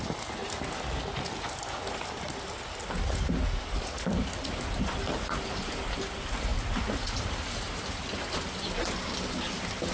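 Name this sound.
pestle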